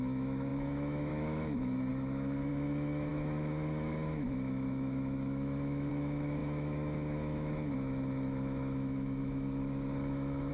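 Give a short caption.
KTM RC single-cylinder sport bike engine heard onboard at track speed, its note climbing and falling as the throttle opens and closes through the corners. The pitch steps abruptly several times at gear changes, over a low rush of wind.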